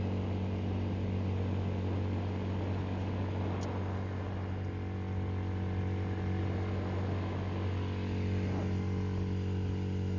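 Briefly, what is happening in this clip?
Small outboard motor running steadily, driving an inflatable boat at a constant speed.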